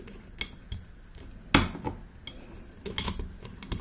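A series of sharp metal clicks and clacks as a euro profile lock cylinder is handled, freed from a metal clamp and set down, the loudest a little under two seconds in.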